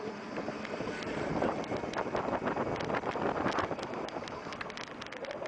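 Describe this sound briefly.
Wind buffeting the microphone while riding, with rattling and road noise; no clear horn note stands out.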